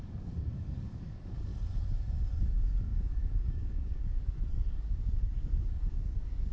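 Two-wheeler riding along a concrete road: a steady engine drone under heavy low rumble, growing louder about one and a half to two and a half seconds in.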